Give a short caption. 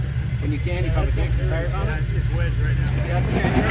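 An off-road Jeep's engine idling with a steady low rumble while the Jeep sits on a rock ledge.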